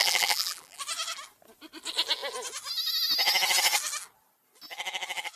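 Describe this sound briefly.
Goats bleating.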